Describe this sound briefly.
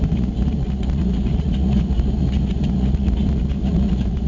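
Boeing 737-200's JT8D turbofan engines heard from inside the cabin while the airliner taxis after landing.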